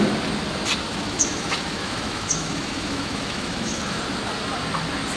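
Outdoor ambience: a steady background hum with a few short, high bird chirps, about three over several seconds.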